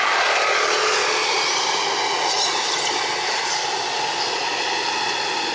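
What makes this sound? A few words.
traffic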